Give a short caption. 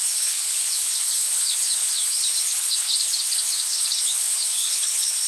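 Outdoor nature ambience of insects and small birds: a steady high-pitched buzz under scattered rapid high chirps and trills.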